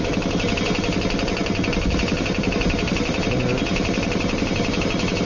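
Compressed-air spray painting: a gravity-feed spray gun spraying paint, heard as a steady noise with a fast, even pulsing.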